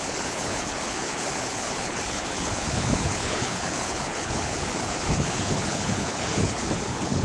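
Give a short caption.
Steady rush of river rapids flowing below, with occasional low gusts of wind on the microphone.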